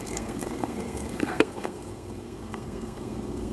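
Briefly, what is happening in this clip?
Countertop blender blending a frozen-fruit protein smoothie.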